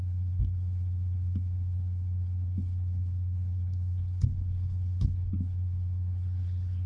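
Steady low-pitched electrical hum, like mains hum picked up on the recording, with a few soft clicks scattered through it, the sharpest about four and five seconds in.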